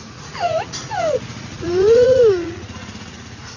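A young child's whimpering cries: two short falling wails followed by one longer wail that rises and falls, over a steady low hum of motor traffic.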